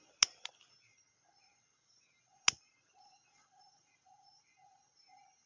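Mostly quiet, with a few sharp clicks: two about half a second in and one about two and a half seconds in. After that, a faint call of short, even notes repeats about three times a second.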